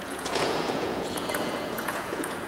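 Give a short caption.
Table tennis balls clicking off bats and tables, a handful of sharp knocks at irregular intervals.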